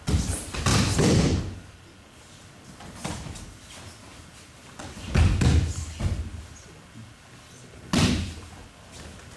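Bodies falling onto an aikido practice mat: dull thuds and slaps as the attacker is thrown and breaks the fall. Three loud clusters of impacts, about half a second in, near the middle and late on, with softer footfalls and cloth rustle between.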